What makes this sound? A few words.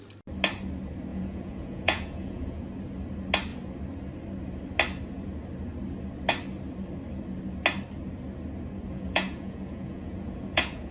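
metronome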